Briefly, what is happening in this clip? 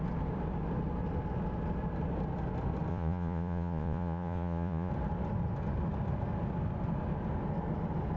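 Off-road vehicle engine running loud and steady at constant revs as the vehicle drives through a flooded, muddy track.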